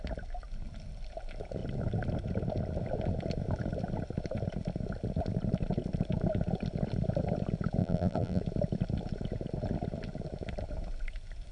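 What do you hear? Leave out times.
Muffled underwater water noise heard from a camera held just under the sea surface: continuous sloshing and crackling as waves move the water and the camera.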